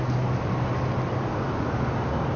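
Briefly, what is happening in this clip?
Steady traffic noise from a queue of cars and pickups idling and creeping forward, with a low, even engine hum.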